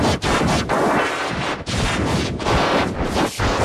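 Extremely loud, heavily distorted and clipped audio from an effects-edited clip: a dense, harsh wall of noise broken by a few brief dips.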